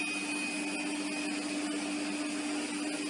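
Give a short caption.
WoodTec VP-1325 CNC router milling a wave relief into a wooden panel: a steady spindle hum and cutting noise together with the dust extraction.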